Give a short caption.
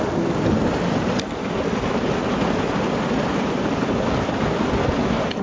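Polar bear splashing and thrashing in a pool, water churning and spraying without let-up.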